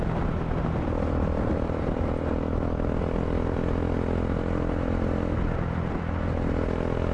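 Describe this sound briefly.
Bajaj Dominar 400's single-cylinder engine cruising at steady highway speed through an Akrapovic-style slip-on muffler, with the catalytic converter replaced by a resonator: a steady, unbroken exhaust drone.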